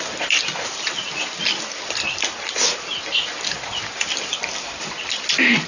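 Eating sounds of people eating rice and curry with their hands: scattered soft clicks and smacks from mouths and fingers, with a few faint bird chirps in the background. A short vocal sound comes about five seconds in.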